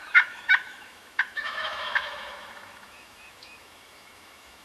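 Wild turkeys calling: a quick series of short notes, about three a second, then a single longer, rattling gobble about one and a half seconds in.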